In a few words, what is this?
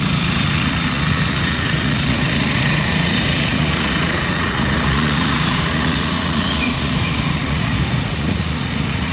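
mechanical hum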